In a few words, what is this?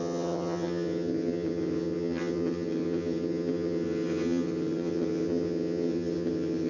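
chainsaw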